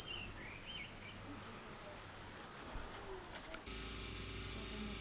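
Steady, high-pitched chorus of insects, with a few short warbling bird calls in the first second or so. It cuts off suddenly about four seconds in, leaving only a faint, steady low hum.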